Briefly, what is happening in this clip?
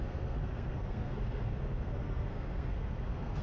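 Semi truck's diesel engine running with steady road rumble, heard from inside the cab while driving.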